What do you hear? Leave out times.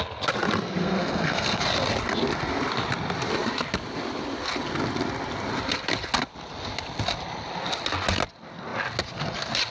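Skateboard wheels rolling on rough concrete, with many sharp clacks spread throughout as the board's tail and trucks strike the ground.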